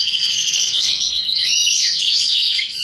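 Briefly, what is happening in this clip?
Caged European goldfinches (Siberian and parva forms) and a Raza Española canary singing together.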